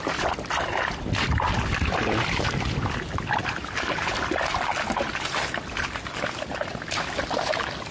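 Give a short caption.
Hands sloshing and squelching through shallow muddy water while groping in the mud for fish, with irregular splashes and slaps.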